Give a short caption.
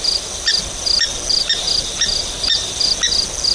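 Night insect chorus.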